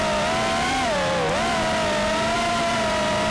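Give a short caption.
A 6S FPV quadcopter's brushless motors and propellers whining loudly in flight. The pitch dips and climbs again several times as the throttle is eased off and pushed back.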